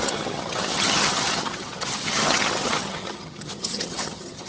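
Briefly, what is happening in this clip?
Tarp fabric rustling and swishing as it is thrown over a hammock's ridgeline and tugged into place, in irregular swishes.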